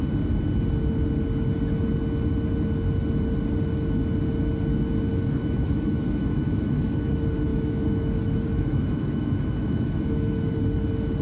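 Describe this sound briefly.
Steady cabin noise inside a Boeing 737-700 on approach: a deep rush of airflow and its CFM56-7B jet engines, with two faint steady high tones and a lower hum that fades in and out.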